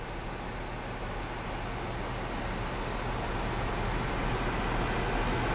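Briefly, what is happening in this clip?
Steady road and engine noise of a moving car, slowly growing louder.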